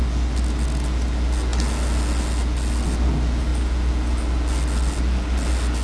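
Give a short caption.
Steady hiss and a low electrical hum from an open microphone, with no other distinct sound.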